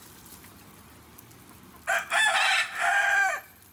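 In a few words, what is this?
rooster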